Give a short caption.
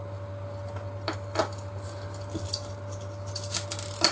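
A few small sharp clicks and taps of a precision screwdriver and tiny metal parts as screws are undone on a DJI Mavic's camera gimbal.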